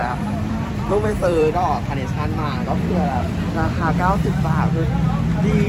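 People talking over the steady low hum of an idling vehicle engine.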